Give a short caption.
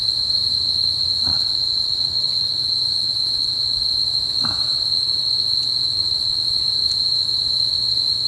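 A steady high-pitched trill.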